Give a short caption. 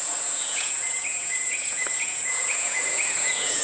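Insects droning with a steady, high-pitched buzz.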